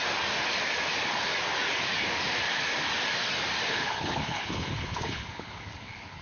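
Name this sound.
passenger train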